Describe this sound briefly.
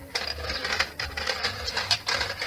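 A plastic pull-along caterpillar toy with a wagon rattling and clattering on a concrete floor as it is pushed, rolled and tipped over.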